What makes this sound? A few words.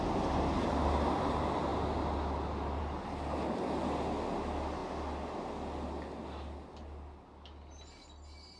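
bagpipes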